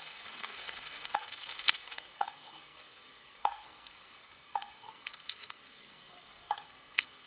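A bird's short chirping call repeated about once a second, with a few sharp clicks, the loudest a little past one and a half seconds in.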